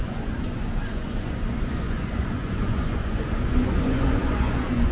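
Steady city street traffic: cars and buses running on a wet road, a low rumble with tyre hiss. A faint low hum rises briefly about four seconds in.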